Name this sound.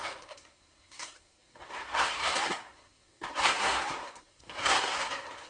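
handling noise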